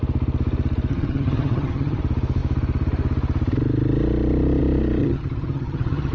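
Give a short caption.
Dirt bike engine running steadily at low speed.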